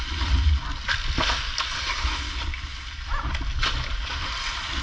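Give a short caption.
Dry palm fronds rustling and crackling as they are gathered and dragged by hand, over a low rumble on the helmet-mounted microphone.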